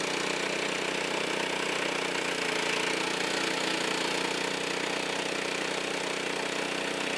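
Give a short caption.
Frontier OS23 portable band sawmill's small gas engine running steadily at an even pitch while the blade is run through a red maple log to cut a board.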